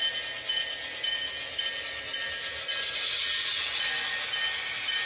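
HO-scale MTH GP38-2 model diesel locomotive with Proto-Sound 3.0 running, its onboard speaker playing diesel engine sound. Regular clicks come about twice a second as it rolls along the track, and a hissy swell rises a little past halfway.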